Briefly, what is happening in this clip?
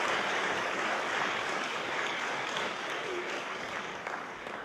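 Audience applauding.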